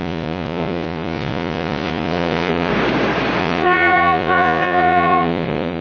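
Car horn sounding twice about three and a half seconds in, a short toot and then a longer one, over a steady background rush.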